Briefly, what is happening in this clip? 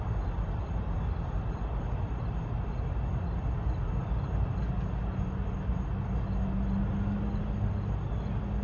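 Steady outdoor background noise.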